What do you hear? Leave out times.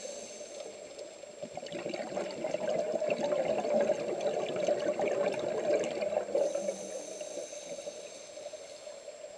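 Scuba diver breathing through a regulator underwater, heard through the camera's underwater housing.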